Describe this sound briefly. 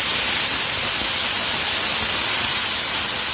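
Water poured into a hot wok with oil, hissing and sizzling as it flashes to steam.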